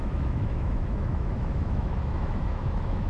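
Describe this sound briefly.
Car driving along a dirt road: a steady rumble of tyres on the unsealed surface, with the engine note rising and falling as the revs change.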